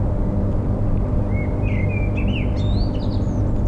Niederaußem, powerplant - transformer station
hum and buzz of transformer station at powerplant Niederaußem near Cologne